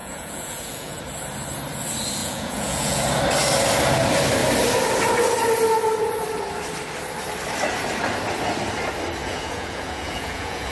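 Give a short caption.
Diesel freight train approaching and passing at speed.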